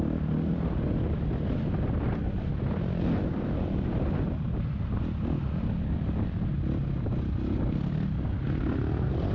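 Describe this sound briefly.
Four-stroke single-cylinder dirt bike engine ridden hard along a trail, its pitch rising and falling over and over as the throttle opens and closes through the turns, over a steady low rumble.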